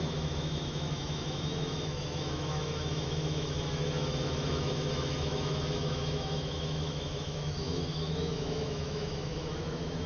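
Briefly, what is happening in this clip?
Quadcopter's four brushless outrunner motors (1000 kV) spinning 10x4.5 props in flight: a steady high whine over a low buzz.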